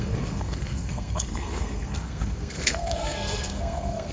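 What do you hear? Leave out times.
Scattered small cracks and clicks of crisp pani puri shells being poked open and handled.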